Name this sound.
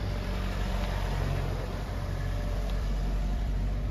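car engine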